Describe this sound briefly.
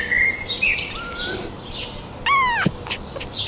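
Small birds chirping and twittering in short, repeated calls.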